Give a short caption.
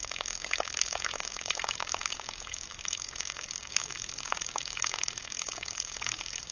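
Tabletop pot fountain running: water pouring from a tilted jug into a bowl and spilling into the basin below, a steady trickle with many small splashes.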